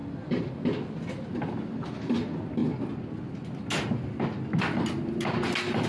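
Irregular knocks and thuds of work on plywood formwork: hammering and plywood sheets being laid down over the rebar, with a faint steady hum underneath.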